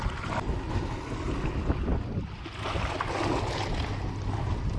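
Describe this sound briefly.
Boat motor running under way at speed, a steady low rumble, with wind buffeting the microphone and water rushing past the hull.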